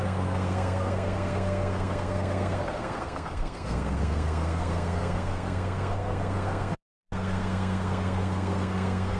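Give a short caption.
Heavy diesel engine of earthmoving equipment running steadily, with a deep, even drone.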